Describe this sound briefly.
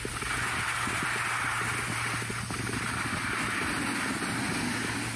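Snowboard sliding and scraping over packed, rutted snow.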